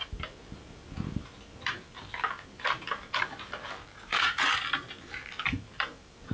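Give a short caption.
Scattered light clicks and crinkles of a cardboard packaging insert being handled as a webcam is worked out of it.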